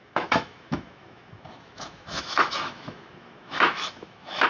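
Kitchen knife dicing peeled raw potatoes on a cutting board: sharp, irregular knocks of the blade going through the potato onto the board, coming in small clusters of two or three.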